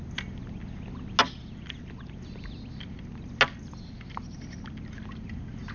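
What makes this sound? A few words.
knock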